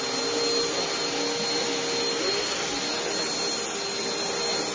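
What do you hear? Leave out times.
Bissell CleanView upright vacuum cleaner running steadily as it is pushed over a rug: a constant motor hum with a thin high whine over airflow hiss.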